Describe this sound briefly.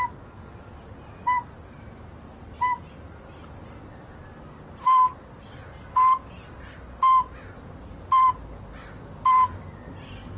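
Northern pygmy owl call played from an iPhone: four soft, evenly spaced single toots.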